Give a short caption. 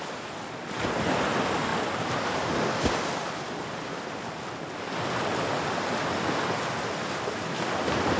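Sea surf on a sandy beach: waves breaking and washing in.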